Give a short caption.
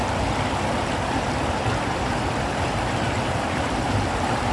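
Shallow stream flowing over a stony bed, a steady rush of water.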